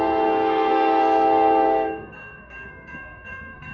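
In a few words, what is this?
train horn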